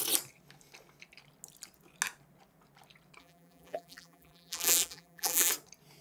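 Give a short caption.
Jjajangmyeon noodles being slurped and chewed.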